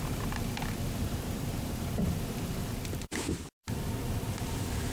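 Steady low rumble of a dump truck's engine running. The sound breaks off for a moment about three and a half seconds in.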